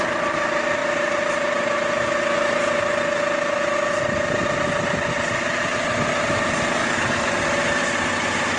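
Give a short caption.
A truck's engine running steadily with a steady whine over it, under people's voices and shouting.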